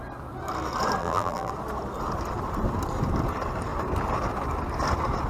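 Plastic wheels of a toddler's push-handle tricycle rolling over a paved path, starting about half a second in.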